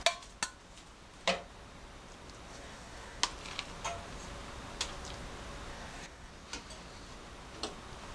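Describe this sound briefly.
Pork-boiling broth poured from an aluminium pan into stainless steel bowls, dripping and splashing, with irregular clinks of a metal ladle against the pans. A faint steady hum runs underneath.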